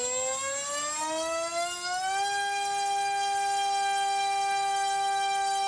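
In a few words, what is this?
electric motor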